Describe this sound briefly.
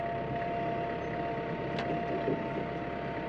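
Tractor engine running steadily, heard from inside the cab.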